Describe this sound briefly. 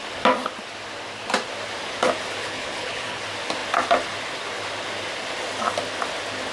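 Small plastic eye-makeup products being handled and set down in a drawer: several light clicks and knocks spread irregularly over a steady faint hiss.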